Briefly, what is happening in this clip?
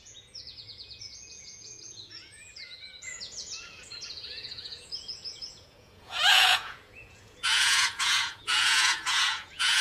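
Jungle ambience of many small birds chirping.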